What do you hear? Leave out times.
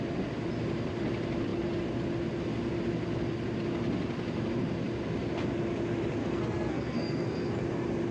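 Train running: a loud, steady rumble with one strong unchanging hum held throughout.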